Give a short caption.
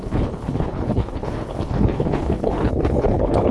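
Strong gusty wind buffeting the microphone: a heavy, unpitched roar that swells and eases from gust to gust.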